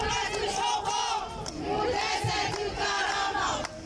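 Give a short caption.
A crowd of women chanting slogans together in high voices, in rhythmic shouted phrases.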